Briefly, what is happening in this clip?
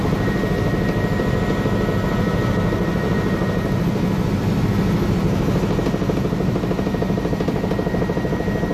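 Helicopter in flight heard from inside the cabin: a loud, steady drone of rotor and engine with constant high-pitched whines.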